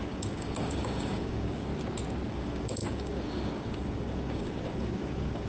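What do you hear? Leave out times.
Lock pick and tension wrench working the pins and sliders of a Magnum Atlantic cylinder lock: faint, irregular metallic clicks and ticks, with a few sharper clicks standing out.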